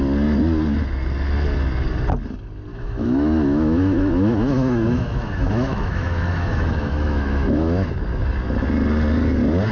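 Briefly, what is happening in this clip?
Off-road motorcycle engine revving up and down over and over as the throttle is rolled on and off.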